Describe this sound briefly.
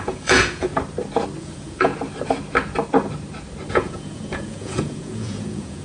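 Light wooden clicks and taps as a thin wooden top piece is set onto a kumiko shoji lamp frame and pressed into place.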